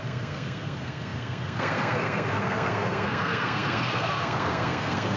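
Outdoor street noise with a motor vehicle running close by: a steady low rumble that grows louder and fuller about one and a half seconds in.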